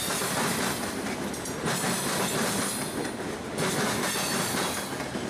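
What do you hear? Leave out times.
Steel wheels of CSX hopper cars banging over a railroad diamond crossing.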